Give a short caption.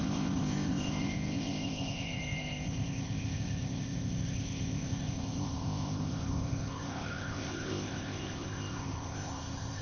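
Kubota BX23S sub-compact tractor's three-cylinder diesel engine running steadily as it drives along dragging its lowered loader bucket over loose dirt.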